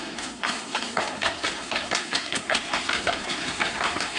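Wet squishing and slapping of a bare hand kneading a raw meatloaf mixture of ground meat, oatmeal and egg whites in a plastic mixing bowl, in quick rhythmic squeezes about four a second.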